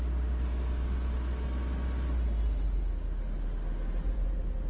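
Diesel engine of a rotating telehandler running with the throttle opened while the boom is swung, a loud steady low drone heard from the cab. The low drone shifts in tone about halfway through.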